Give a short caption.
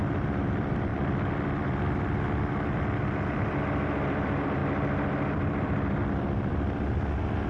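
Paramotor engine and propeller running steadily in flight, heard close up from the pilot's harness.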